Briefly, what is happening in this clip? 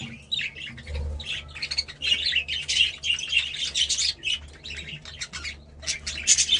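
A flock of budgerigars chattering and chirping, many birds at once in a dense, broken warble.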